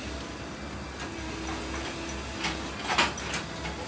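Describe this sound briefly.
Excavator's diesel engine running steadily while it drags a wrecked truck aside, with scattered metallic clanks and scrapes.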